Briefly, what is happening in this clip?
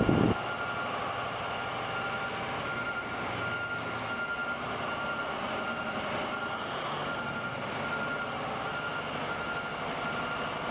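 Liebherr T 284 haul truck running.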